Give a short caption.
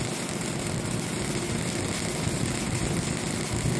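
Stick (MMA) welding arc crackling and sizzling steadily as a bead is run along a steel tank seam.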